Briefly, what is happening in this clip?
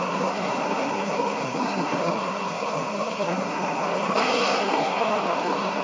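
Steady background noise of vehicle engines and traffic.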